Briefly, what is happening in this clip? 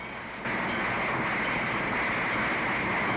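Steady rushing noise of a passenger train at a station, continuous.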